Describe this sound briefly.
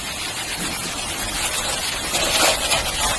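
Heavy rain with strong wind.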